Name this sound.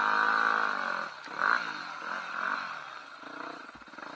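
motorcycle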